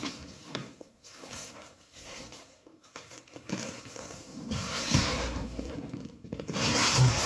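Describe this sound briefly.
Cardboard vinyl record sleeves being handled on a desk: irregular rustling and sliding with a few sharp knocks on the tabletop.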